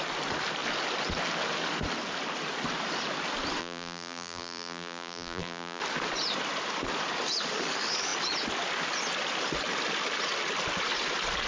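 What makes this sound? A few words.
stream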